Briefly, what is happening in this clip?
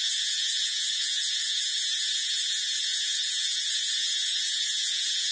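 A steady, unchanging high-pitched hiss with a whine in it.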